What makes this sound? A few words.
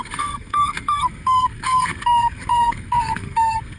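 variometer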